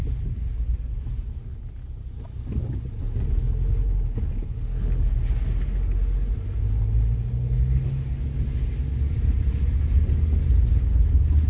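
Low, steady rumble of a car's engine and tyres on a rough, wet dirt road, heard from inside the cabin. It eases briefly about a second in.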